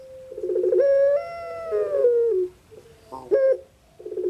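Female puter pelung (ringneck dove) cooing in its rhythmic 'crying' call: a quick rolling coo runs into one long held coo that falls away at its end, then a short note, and the next rolling coo begins near the end.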